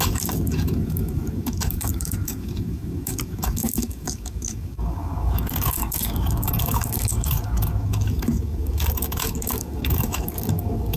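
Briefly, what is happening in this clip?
Snap-off utility knife cutting and shaving a bar of speckled handmade soap: irregular sharp clicks and crackles as the blade pushes through and pieces break away.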